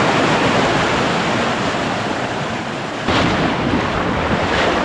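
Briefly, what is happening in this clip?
Mountain creek rushing over rocks and small cascades, a steady rush of water.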